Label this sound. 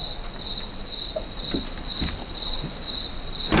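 car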